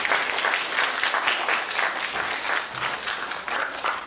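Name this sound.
applause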